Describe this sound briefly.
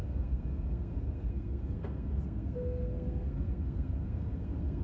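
Airbus A320 cabin noise during takeoff and climb-out: the jet engines at takeoff thrust give a loud, steady, heavy rumble, heard from a window seat over the wing.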